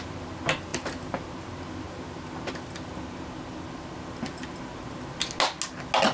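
Makeup products and a brush being handled while setting powder is put on: a few faint taps and clicks, then one loud, sharp click near the end, followed by a few smaller ones.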